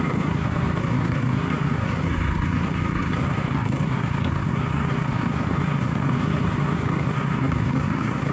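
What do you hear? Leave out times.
Small gas engine of a Central Machinery towable backhoe running steadily at a constant speed.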